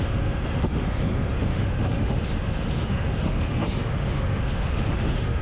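Steady road noise of a moving vehicle on a wet road: a constant low rumble with wind and tyre noise, and a few faint ticks.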